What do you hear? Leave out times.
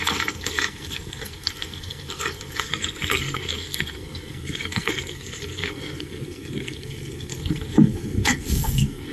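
Water poured slowly from a plastic cup into a toy's plastic potion bottle, faint trickling and dripping with light plastic clicks and taps.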